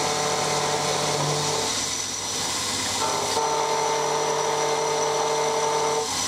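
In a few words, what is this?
milling machine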